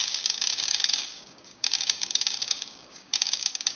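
Small dried spice berries pouring from a glass tube and rattling onto a stainless steel tray, a dense patter of hard clicks. It comes in three pours of about a second each, with short pauses between them.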